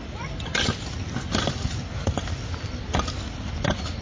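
A short-handled hoe chopping into soil: about six sharp strikes, roughly one every three-quarters of a second.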